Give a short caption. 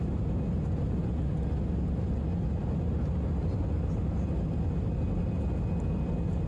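Airbus A319 jet engines heard from the cabin over the wing.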